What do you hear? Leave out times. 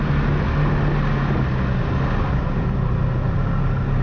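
Snowmobile engine running steadily under way, its pitch wavering slightly with the throttle, over a constant rush of noise.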